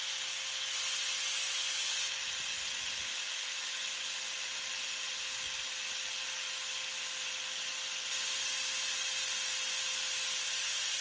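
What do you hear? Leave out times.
Metal lathe running steadily with a high motor whine, while abrasive paper is held against the spinning brass-and-steel part, giving a continuous hissing rub.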